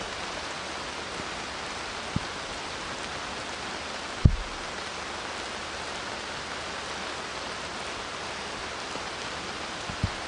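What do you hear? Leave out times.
Steady rain falling on forest foliage, an even hiss, with a few sharp taps now and then.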